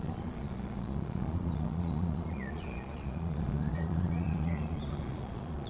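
Birds singing, with repeated short high chirps and quick trills, over a steady low background hum.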